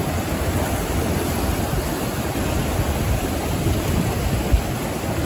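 Sea waves washing onto the shore, a steady rushing noise heaviest in the low end, with a brief low thump about four and a half seconds in.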